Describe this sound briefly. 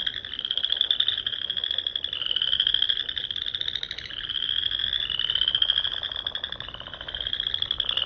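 Tree frog calling.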